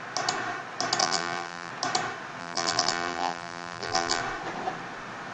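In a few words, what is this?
computer mouse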